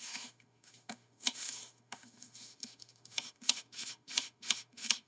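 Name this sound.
knife chopping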